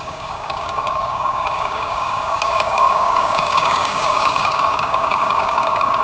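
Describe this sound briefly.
G scale model steam train running past on garden track: a steady motor and gear whine with irregular clicking of wheels over the rail joints.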